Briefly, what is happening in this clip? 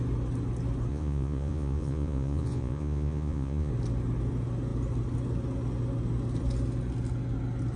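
A 2004 Goodman 3.5-ton packaged heat pump running in cooling mode: a steady low hum from the compressor and condenser fan.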